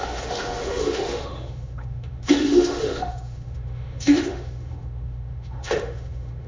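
Toilet flushing: water rushes steadily for about two seconds, then comes in three short, separate surges.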